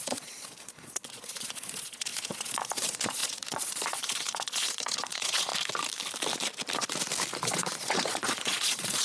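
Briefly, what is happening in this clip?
Packing paper rustling and crinkling in irregular crackles as supplies are unwrapped from a cardboard shipping box, with the wrapping cut and torn open with a pocket knife.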